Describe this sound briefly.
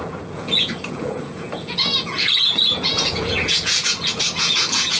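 Several budgerigars chattering and warbling almost without pause, with short squawks and clicks mixed in.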